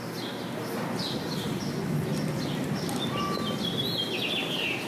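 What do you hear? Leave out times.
Small birds chirping over a steady low background noise.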